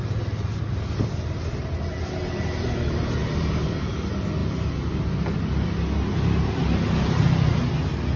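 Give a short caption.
Steady low drone of a motor engine running, with general street traffic noise.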